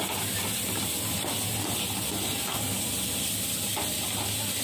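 Vegetables sizzling in an aluminium kadai while a slotted steel spoon stirs them, scraping and clicking against the pan every half second or so, over a steady low hum.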